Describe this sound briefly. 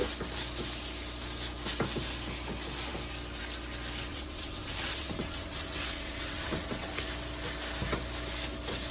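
Plastic-gloved hand rubbing a soy sauce and lemon baste over the skin of a raw pork leg: soft wet rubbing and handling noises with scattered small clicks, over a faint steady hum.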